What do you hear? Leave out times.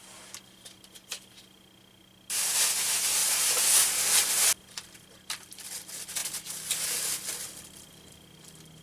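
Clicks and rubbing of hands working among rubber spark plug wires and hoses on a Chevy 7.4 L (454) V8.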